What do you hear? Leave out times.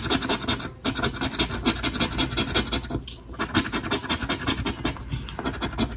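A coin scraping the latex coating off a scratch-off lottery ticket in rapid back-and-forth strokes, stopping briefly a few times between runs.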